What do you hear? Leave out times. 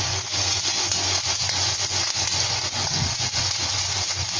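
Electric arc welding: the arc crackles and sizzles steadily as a bead is laid on steel plate.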